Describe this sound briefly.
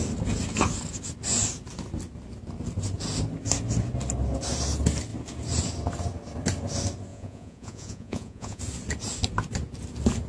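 A Rottweiler licking a cat's fur: irregular wet licking and smacking clicks.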